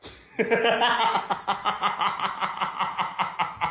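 A person laughing in a fast, even run of short snickers, about six a second, starting about half a second in and tailing off slightly.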